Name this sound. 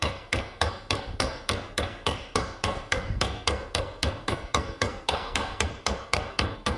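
hammer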